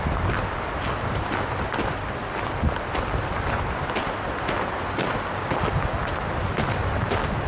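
A hiker's footsteps on a dirt trail at a steady walking pace: faint, irregular footfalls about every half second to a second.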